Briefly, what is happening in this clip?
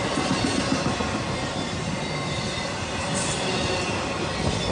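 Q020 intermodal freight train's container and trailer cars rolling past close by: a steady rumble of steel wheels on rail, with occasional clicks and a thin high squeal from the wheels.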